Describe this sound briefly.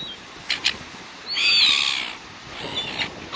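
Seagulls giving several harsh, squawking calls.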